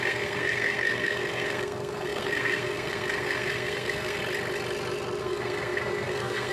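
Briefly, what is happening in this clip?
Hegner Multicut 2S scroll saw running steadily, its blade stroking rapidly up and down as it cuts a small piece of wood.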